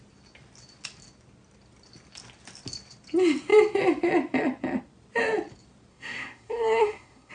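A voice giving a quick run of short, pitched, bending sounds, about a dozen in four seconds, starting about three seconds in; faint light rattles before it.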